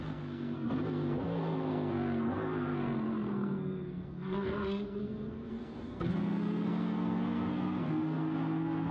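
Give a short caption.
Audi R8 LMS race car's 5.2-litre V10 at high revs on track, pitch climbing and dropping sharply with gear changes as the car passes.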